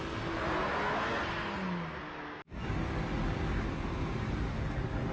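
Sports car engines running hard at speed, swelling to a peak as a car rushes past about a second in. There is a split-second break just under three seconds in, and then the engine noise carries on.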